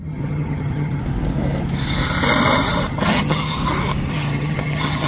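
A small dog breathing noisily, loudest around the middle, over a steady low car-cabin rumble.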